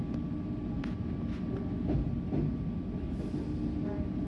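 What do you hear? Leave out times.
Cabin sound of an EDI Comeng electric train on the move: a steady rumble of the traction motors and wheels with a constant hum, and scattered clicks and knocks from the track.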